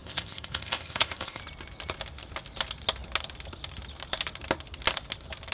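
Wood fire crackling inside a brick wood-fired oven: irregular sharp snaps and pops of burning split logs over a low steady rumble.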